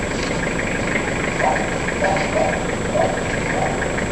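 Pickup truck engine idling steadily, with a quick, regular ticking running through it.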